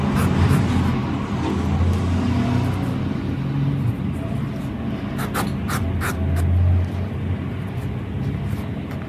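Yarn being drawn by hand through the edge of a wool carpet while overcasting it: a scratchy rustling, with clusters of short scraping clicks about five and a half seconds in and again near the end, over a steady low hum.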